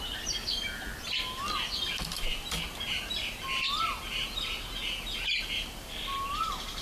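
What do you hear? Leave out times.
Birds calling and chattering.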